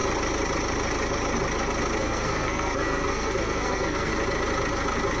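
Preet 949T combine harvester's diesel engine running steadily.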